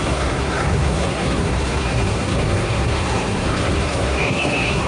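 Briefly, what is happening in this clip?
Steady rain falling, an even hiss of drops, with a few faint short high chirps now and then.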